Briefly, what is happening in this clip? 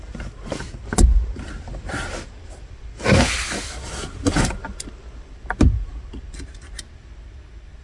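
Hands unclipping the wiring plug from a Volkswagen Polo Mk4 handbrake warning light switch and pulling the plastic switch out: rubbing and rustling with several sharp plastic clicks.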